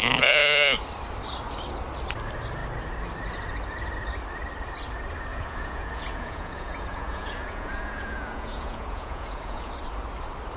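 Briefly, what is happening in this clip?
Domestic sheep bleating.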